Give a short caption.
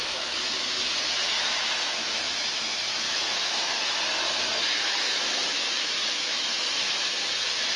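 CNC plasma cutter torch cutting 5 mm aluminium sheet: the plasma arc and its compressed-air jet make a steady, loud hiss.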